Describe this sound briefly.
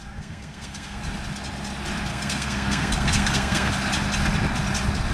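John Deere 6300 tractor's four-cylinder diesel running steadily under load while pulling a John Deere 328 small square baler in hay, with the baler's mechanism clattering and knocking over the engine.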